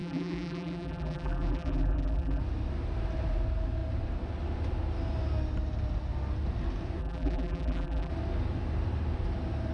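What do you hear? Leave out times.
Hitachi Zaxis 130 excavator heard from inside its cab while digging: the diesel engine runs steadily under load, with a hydraulic whine that rises and falls as the boom and bucket are worked.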